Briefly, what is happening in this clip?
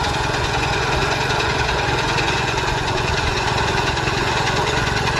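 Rice harvester engine running steadily and slowly growing louder.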